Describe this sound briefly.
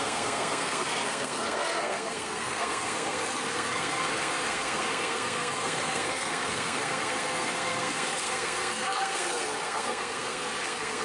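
Tree-felling machine's saw head and engine working hard as it cuts through and fells a standing pine: loud, dense mechanical noise with steady whining tones that shift in pitch.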